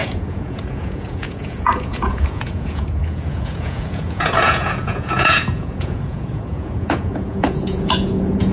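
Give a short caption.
Kitchen utensils and cookware knocking and clinking: a scattering of sharp clinks and knocks.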